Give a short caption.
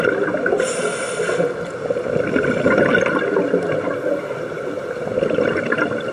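Scuba diver's breathing heard through an underwater camera.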